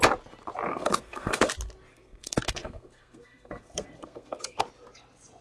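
Cardboard trading-card hobby box being opened by hand: scattered light taps and scrapes as the lid and inner flap are lifted and handled, with a louder knock near the end.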